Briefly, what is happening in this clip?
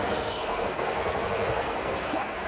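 Sustained battle gunfire from a film soundtrack: rapid machine-gun bursts mixed with rifle and pistol shots, loud and dense almost throughout.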